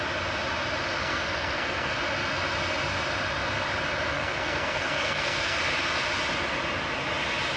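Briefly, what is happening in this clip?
Boeing 737-800's CFM56-7B turbofan engines running as the jet taxis close past: a steady, loud jet whine with several high tones.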